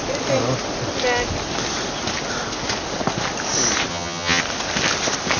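Footsteps on a gravel path, irregular short crunches, with a short pitched call about one and a half seconds in.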